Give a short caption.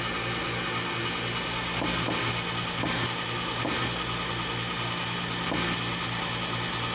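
Electric snowflake-ice (bingsu) machine running steadily, its motor humming with a few light knocks, as it shaves a frozen block into fine snow.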